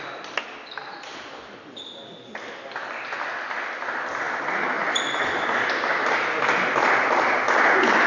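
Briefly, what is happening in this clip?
Table tennis balls clicking off bats and tables in a sports hall, scattered sharp clicks from several tables, over a steady background of voices and hall noise.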